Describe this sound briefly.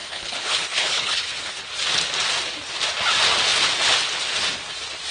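Plastic wrap and a large black plastic bag rustling and crinkling as a plastic-wrapped goose decoy is worked down into the bag, rising and falling in loudness as the plastic is handled.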